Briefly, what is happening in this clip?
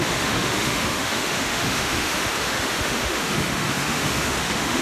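Steady wash of sea surf, with wind buffeting the microphone at times in low rumbles.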